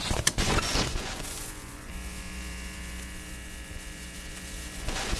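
Crackle and scattered clicks, then a steady electrical hum from about two seconds in, with a louder burst of noise near the end.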